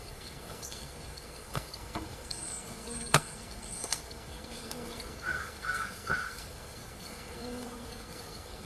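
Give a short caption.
Honeybee colony buzzing in an opened hive.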